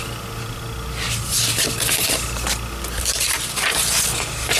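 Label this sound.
paper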